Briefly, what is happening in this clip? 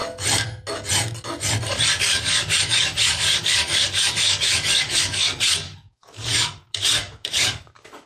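A steel knife blank in a bench vise being worked by hand. It opens with rapid hand sawing that makes the metal ring.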